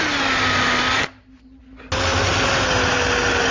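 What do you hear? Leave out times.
Handheld electric drill boring a twist bit through a metal part of an antique charcoal iron clamped in a vise.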